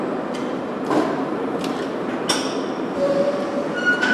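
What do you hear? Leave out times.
Car assembly-line machinery.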